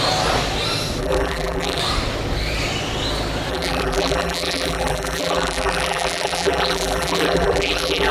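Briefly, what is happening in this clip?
Electric RC buggy (Team Associated RC10B6) running laps on a dirt track: its motor and drivetrain whine swells and fades several times as it accelerates and brakes through the corners, over a steady low hum.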